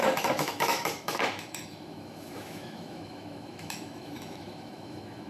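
Metal spoon clinking quickly against a small glass bowl while stirring an oil-and-lemon dressing, stopping a little under two seconds in. After that only a quiet background, with one faint tick about four seconds in.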